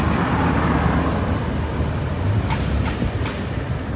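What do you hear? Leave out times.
A car running at low speed, heard from inside the cabin: a steady low rumble of engine and tyres.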